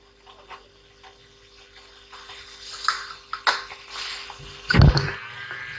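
Handling noises on a workbench: a few light taps and clicks, then two louder thumps about four and a half and five and a half seconds in, over a faint steady hum.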